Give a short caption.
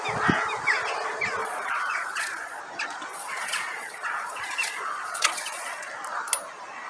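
Many birds calling at once in a steady chorus of caw-like calls.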